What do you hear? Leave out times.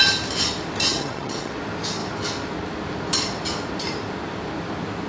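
Bean sprouts and greens sizzling as they are stir-fried with chopsticks in a hot wok.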